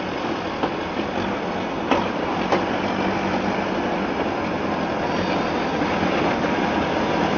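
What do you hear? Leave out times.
ČKD T448p diesel shunting locomotive working slowly toward the listener, hauling loaded open freight wagons.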